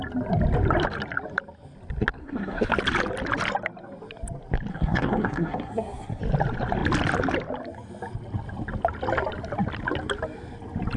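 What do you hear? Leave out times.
Scuba regulator exhaust.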